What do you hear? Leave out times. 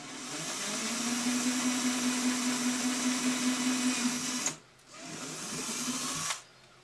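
Cordless drill with an 11/64-inch bit boring a bridge pin hole through an acoustic guitar's top under light pressure.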